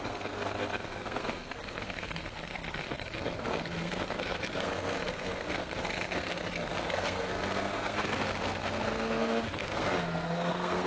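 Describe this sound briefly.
Austin Mini Cooper racing car's four-cylinder engine running hard, heard from inside the cabin. Its pitch climbs slowly and drops sharply several times at gear changes.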